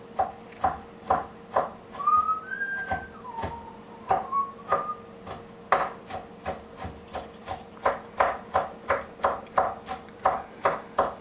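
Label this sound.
knocking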